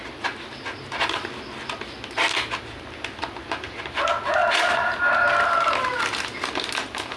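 A knife blade cuts through the packing tape and plastic wrap of a parcel, with small clicks and crinkles. About four seconds in, a rooster crows once, a long call of about two seconds.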